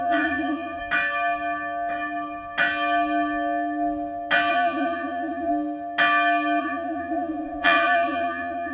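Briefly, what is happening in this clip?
A single church bell swinging in its frame, its clapper striking over and over with a ringing tone that carries on between blows.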